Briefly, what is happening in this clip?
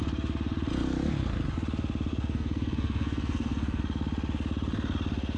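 Dirt bike engine running at low speed as the bike rolls along slowly, close to the microphone.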